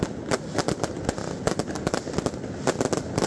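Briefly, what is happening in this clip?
Fireworks going off without a break.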